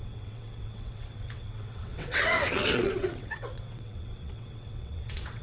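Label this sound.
laughter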